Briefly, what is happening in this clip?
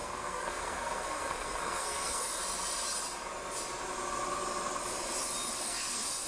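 Steady machine-shop machinery noise: a continuous mechanical hum with high, shrill squealing tones on top.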